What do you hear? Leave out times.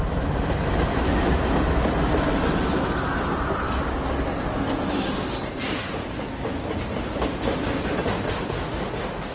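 CSX freight train rolling past on the rails: steady, loud wheel-on-rail noise with a few sharper clicks along the way.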